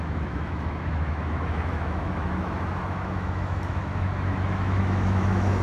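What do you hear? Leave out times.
Road traffic: motor vehicles running with a steady low rumble, two of them passing louder.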